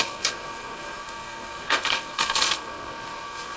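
Small hard clicks and a brief clatter of a bug zapper's housing parts being handled during disassembly: a couple of faint clicks, one sharper click about one and a half seconds in, then a short rattle of clicks.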